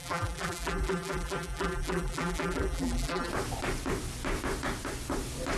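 Chalk writing on a chalkboard: a quick, busy run of short taps and scratches, about four strokes a second, as an equation is written out.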